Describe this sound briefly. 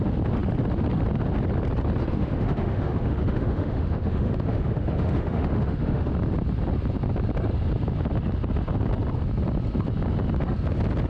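Steady wind rush on the microphone of a moving motorcycle, with the motorcycle's engine running underneath at a constant level.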